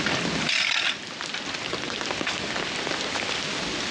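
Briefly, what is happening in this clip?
Rain falling and pattering on surfaces, with scattered sharp ticks of single drops.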